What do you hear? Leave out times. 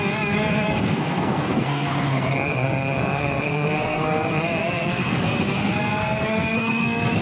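Rok GP 125cc two-stroke kart engine at racing speed, heard from on board.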